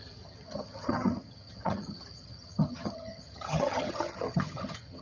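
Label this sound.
goat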